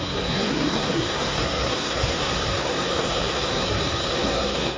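Two-cylinder model steam engine of a wooden RC boat running on its stand, a steady hissing, mechanical running sound with a constant high whine. It cuts off suddenly near the end.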